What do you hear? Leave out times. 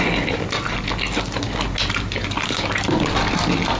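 People eating fried chicken wings close to the microphone: irregular biting, chewing and smacking with small crunches and clicks.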